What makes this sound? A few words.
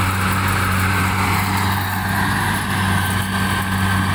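combine harvester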